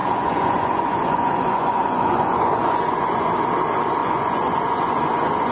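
Handheld electric hair dryer running steadily: a loud rush of air with a thin whine through it, drying a freshly bathed cat's fur.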